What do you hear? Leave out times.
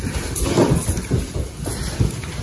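A hand-cranked Revenge fly reel being wound in, pulling a fly-covered sticky ribbon onto its spool: irregular rattling and crackling.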